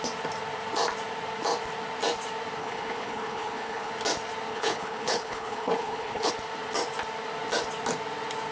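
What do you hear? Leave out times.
Staple gun driving staples into a canvas on its stretcher bars.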